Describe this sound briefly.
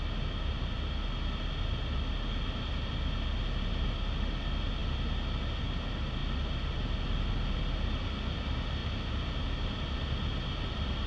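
Steady cabin noise of an Airbus AS350 (H125) helicopter in cruise flight, heard from inside the cockpit: the single turboshaft engine's high whine over low main-rotor noise, unchanging throughout.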